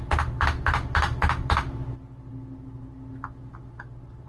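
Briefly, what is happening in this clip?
Typing on a Keycool KC84 mechanical keyboard with lubed Gateron KS9 Black linear switches, a steel plate, an ABS case and pudding keycaps. Long runs of rapid typing alternate with runs of separate keystrokes, some of them faint.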